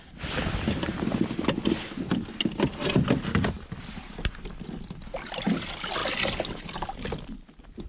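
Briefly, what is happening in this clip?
Native Slayer kayak's pedal drive unit being lifted out of its drive well and set back in: irregular knocks and clunks of hard plastic.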